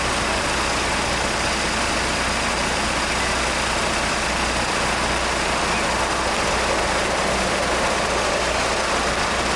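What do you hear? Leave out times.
Steady rumble of idling road vehicles queued at a closed level crossing, with no train passing.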